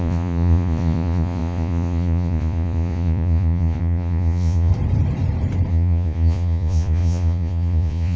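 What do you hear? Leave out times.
NefAZ city bus heard from inside the cabin: a low rumble of engine and road noise while it drives.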